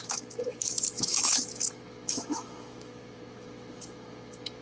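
Wrapper of a jumbo trading-card pack crinkling in several quick bursts as it is opened by hand, then only a few faint rustles and ticks.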